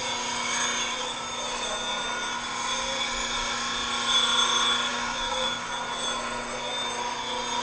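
Bench grinder running with a steel tool held against its 350-grit sharpening wheel: a steady grinding with several high ringing tones over a steady motor hum.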